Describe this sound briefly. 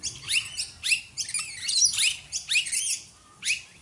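Flock of rainbow lorikeets calling.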